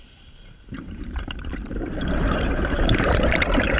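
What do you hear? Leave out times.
Scuba regulator breathing underwater: a hissing inhale through the demand valve.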